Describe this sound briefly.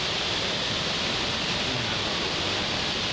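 Muddy flash-flood water rushing and churning in a swollen stream. It makes a loud, steady rushing noise with no let-up.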